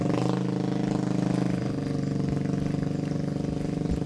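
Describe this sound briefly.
A motor engine running steadily at one pitch, loud and close.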